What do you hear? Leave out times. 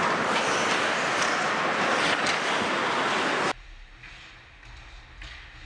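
Ice hockey play: skates scraping on the ice, with sticks and puck clacking in short sharp knocks.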